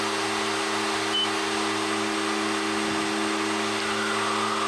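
Steady in-flight cockpit drone of a Fairchild Metro's twin turboprops: a hum with several fixed low tones over a hiss. A short high beep sounds about one and a half seconds in.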